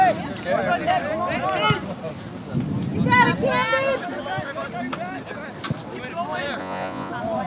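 Indistinct voices of sideline spectators talking and calling out, with no clear words, in a few short bursts.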